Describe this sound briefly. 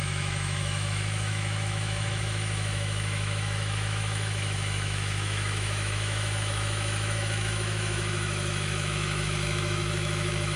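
Off-road 4x4 truck's engine running steadily at low revs, an even low drone.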